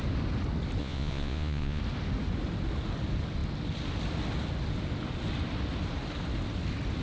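Steady, low rumbling wind noise buffeting the microphone, with no distinct onset.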